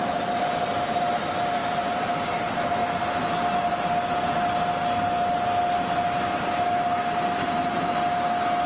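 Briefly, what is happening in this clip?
Container freight train hauled by a class 3E/1 electric locomotive running through the station, its wagons rolling past in a steady rush of wheel and rail noise.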